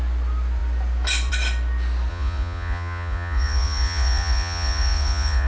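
Steady low electrical hum on the broadcast audio feed, with a few sharp clicks early and a thin high steady tone for about two seconds near the end.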